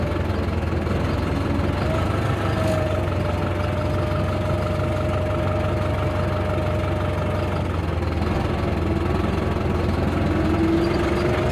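Farm tractor's diesel engine running steadily as it drives along the road, a low even drone with a steady whine over it that drops lower near the end.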